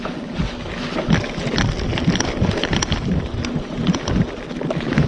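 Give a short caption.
Giant Talon 3 hardtail mountain bike ridden fast over a bumpy dirt trail: tyres rolling on dirt, with frequent irregular rattles and knocks from the bike over bumps, and wind buffeting the microphone.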